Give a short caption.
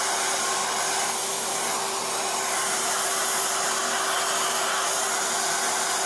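Small CNC router's spindle motor running steadily.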